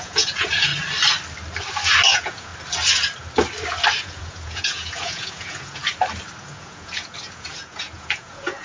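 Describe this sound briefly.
A hand mixing wet marinated chicken in an aluminium pot.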